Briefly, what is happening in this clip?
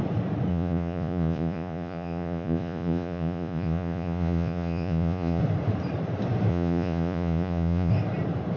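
Steady low rumble of a ferry under way heard from its deck, its engines and hull vibrating, with irregular louder knocks and swells.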